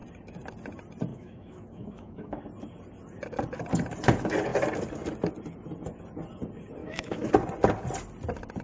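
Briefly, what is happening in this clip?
Crows tapping, pecking and scratching on a skylight's glass and the roof around it: irregular sharp taps with a few louder flurries of taps and scraping.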